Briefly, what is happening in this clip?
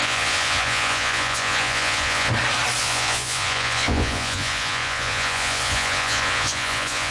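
Chow mein noodles, chicken and bean sprouts sizzling steadily in a hot wok as they are tossed and stirred, with a few knocks of the chopsticks and tongs against the pan.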